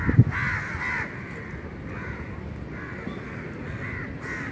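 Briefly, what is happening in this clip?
Many crows cawing, short harsh calls overlapping one after another without a break.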